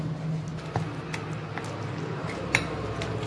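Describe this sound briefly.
A metal spoon stirring wet flour batter in a ceramic bowl: a soft mixing sound broken by a handful of light clicks as the spoon taps and scrapes against the bowl.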